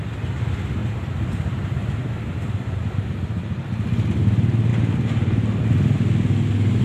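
Motorcycle engine running at low speed, with a short rev just after the start and a louder, steadier run from about four seconds in.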